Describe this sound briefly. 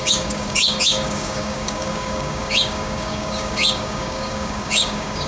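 Small songbird chirping.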